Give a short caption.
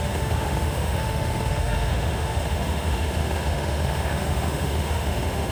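Engine of a box-girder launcher (bridge-girder erecting machine) running steadily, a low even drone.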